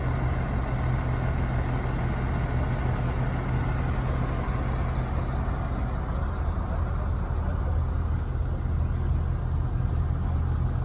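Fire engine's diesel engine idling steadily, a continuous low hum.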